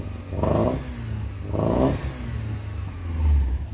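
VW Golf GTI 16v's K-Jetronic-injected 16-valve four-cylinder engine running with a steady low rumble and blipped twice, about a second apart. The owner says the engine still has a misfire.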